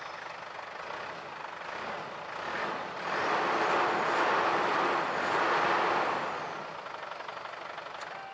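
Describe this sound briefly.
A car engine is started with the key.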